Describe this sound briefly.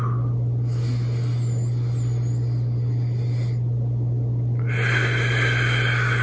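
A man breathing slowly and deeply, in through the nose and out through the mouth.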